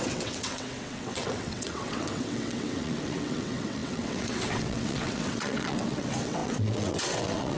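Schindler elevator's sliding car doors and car at a landing: a steady low hum with scattered clicks and knocks from the door gear, the sharpest knock near the end.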